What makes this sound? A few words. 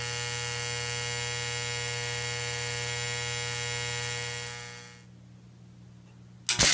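log dump car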